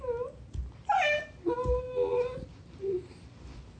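Corgi puppy 'talking': a series of pitched vocal calls, a short dipping one near the start, the loudest and highest about a second in falling in pitch, then a longer, steadier call, and a faint short one near the end.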